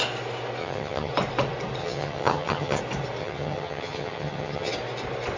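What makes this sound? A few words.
scraper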